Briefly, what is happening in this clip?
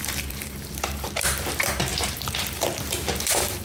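Hands kneading, squeezing and pressing clear slime packed with foam beads and glitter: irregular sticky pops and crackles, some sharper and louder than others.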